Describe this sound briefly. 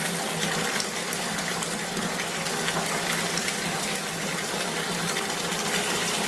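Bath bomb fizzing quickly in bathwater, held just below the surface: a steady hiss of bubbles.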